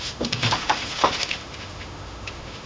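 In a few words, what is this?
aluminium foil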